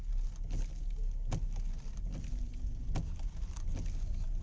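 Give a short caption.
Low, steady rumble of a vehicle driving slowly, heard from inside the cab.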